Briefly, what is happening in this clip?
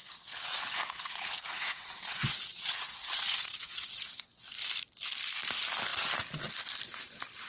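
A white cloth squeezed and rubbed by hand over a twisted-wire bottle brush, making a dense, scratchy crinkling full of small crackles.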